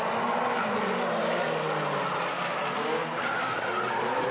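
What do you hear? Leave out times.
Several drift cars sliding through the corners together. Their engines rev up and down over one another, with the tyres sliding and scrubbing throughout.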